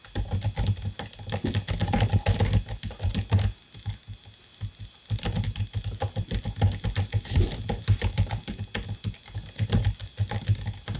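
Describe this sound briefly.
Runs of quick, light clicks and taps, like typing on a computer keyboard, broken by short pauses.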